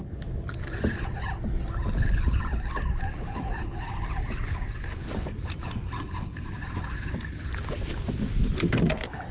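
A hooked spotted seatrout being fought from a kayak: steady wind rumble and water sloshing, with scattered clicks and knocks of the spinning reel and rod. About eight and a half seconds in there is a sudden loud burst of splashing and knocking.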